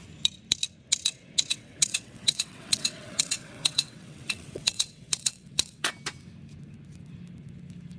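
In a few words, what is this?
taps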